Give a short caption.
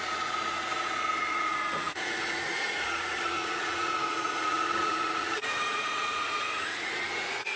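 Mafell Z5EC portable electric band saw running under load as it cuts a curved arch through a thick timber beam. It is a steady motor-and-blade whine whose pitch dips and recovers slightly as the cut loads it.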